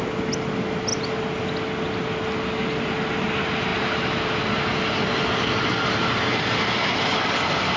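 Jet engines of an Airbus A320-family airliner on final approach: a steady rushing hum that slowly grows louder as the aircraft comes closer.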